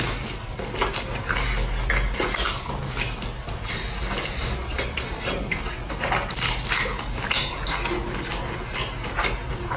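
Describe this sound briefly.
Close-up eating sounds: biting and chewing of pan-fried stuffed buns, broken by many short clinks and taps of chopsticks against a glass sauce bowl.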